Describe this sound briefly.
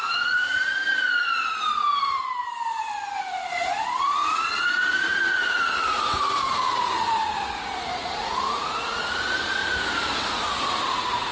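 Fire engine siren.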